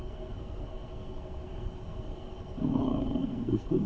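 Steady background hum with faint constant tones. About three seconds in, a short wordless vocal hum, low and wavering in pitch.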